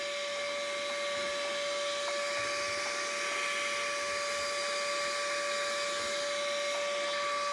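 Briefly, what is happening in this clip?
A small 2.5-gallon wet/dry shop vacuum spins up and runs with a steady whine as it sucks dryer lint up its hose.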